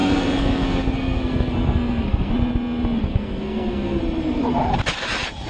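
Sport motorcycle engine under hard braking, its note falling steadily and jumping back up twice as it is shifted down, over rushing wind. About five seconds in, a harsh rough burst of noise as the bike goes down in a crash.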